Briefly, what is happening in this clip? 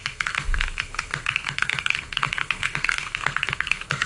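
Continuous touch-typing on a custom Matrix 6XV 3.0 Corsa mechanical keyboard with an aluminium plate, Nerrysicles franken switches (Cherry top housing, Tangerine bottom housing, Nebula stem), Cherry stabilisers and CRP keycaps. The keystrokes come in a dense, unbroken run without pauses.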